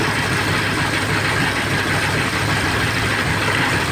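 A motor running steadily.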